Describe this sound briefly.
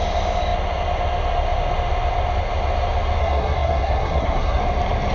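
Underwater noise picked up by a camera beside a ship's hull.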